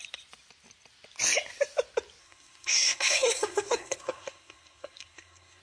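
Three-week-old chihuahua puppies squeaking and yipping in quick high little squeals, in two short bursts about a second and a half and three seconds in, with some rustling.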